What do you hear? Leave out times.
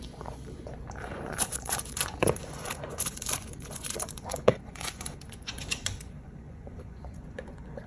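A golden retriever rooting through a fleece snuffle mat, crunching kibble and rustling the fabric strips in scattered, irregular bursts.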